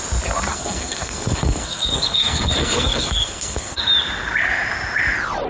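Rainforest ambience: a steady high insect buzz that cuts off about two-thirds of the way through, with a bird giving a quick run of about eight short chirps in the middle. Near the end a tone slides steeply downward.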